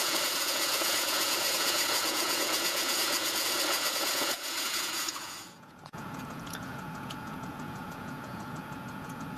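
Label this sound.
milling machine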